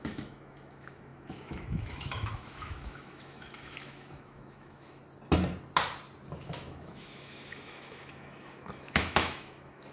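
Water poured from a plastic drinking bottle into a glass mug of ice cubes, with a few sharp clinks of glass and ice: the loudest pair comes about five and a half seconds in and another pair near the end.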